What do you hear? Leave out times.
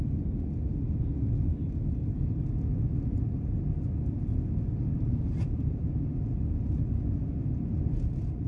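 Steady low rumble inside a jet airliner's cabin as the plane rolls along the ground, engines running.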